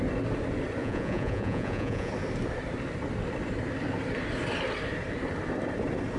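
Steady road and engine rumble inside a moving car's cabin, with one brief knock about two-thirds of the way through.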